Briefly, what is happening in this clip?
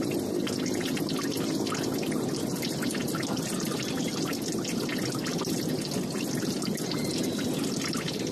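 Steady dripping of many small water drops, a dense and unbroken patter of tiny ticks.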